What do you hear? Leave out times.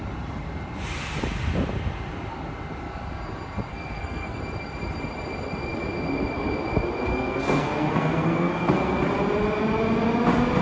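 Moscow Metro train at a station platform.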